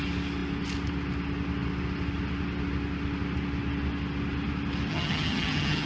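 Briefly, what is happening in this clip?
Large works truck's engine and truck-mounted machinery running steadily: a constant loud drone with a fixed low hum.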